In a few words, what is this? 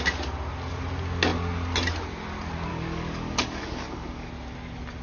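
wok stirring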